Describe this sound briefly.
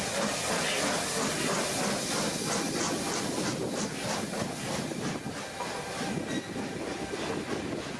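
FS Class 625 steam locomotive working hard as it pulls a train past, its exhaust chuffing in a steady rhythm over a constant steam hiss.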